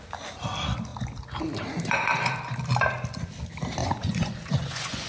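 Staffordshire Bull Terrier eating chunks of wet meat from a ceramic plate, with wet chewing and smacking throughout. The plate clinks sharply twice, with a brief ring, a little before the middle.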